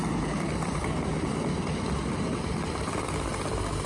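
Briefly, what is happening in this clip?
Steady outdoor city ambience: a wash of distant traffic noise with faint voices.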